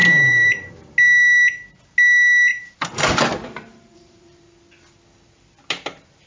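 Microwave oven running with a low hum that winds down and stops, then three beeps about a second apart marking the end of the heating cycle, followed by a loud clunk as the door opens and two faint short clicks near the end.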